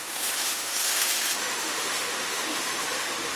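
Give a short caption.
Steady rushing of a flowing stream.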